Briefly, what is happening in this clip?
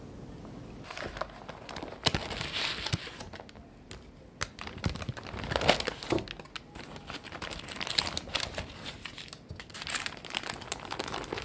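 A cloth cover and a silicone baking mat rustling and crinkling as they are handled and peeled off a baked roll-cake sponge sheet. It comes as a run of irregular scrapes and rustles.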